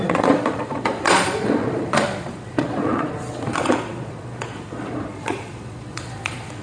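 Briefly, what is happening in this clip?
Zojirushi rice cooker being handled: its aluminium inner lid fitted back and the hinged outer lid shut, a string of clicks, knocks and plastic-and-metal clatter.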